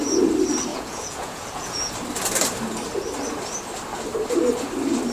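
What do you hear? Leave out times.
Many fancy pigeons cooing together in a loft, their low coos overlapping and swelling again and again. Short high chirps run along over them.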